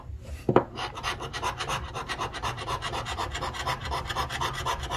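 A metal scratching tool scraping the coating off a paper lottery scratch ticket: a light tap under a second in, then a rapid, even run of short scraping strokes, about nine a second.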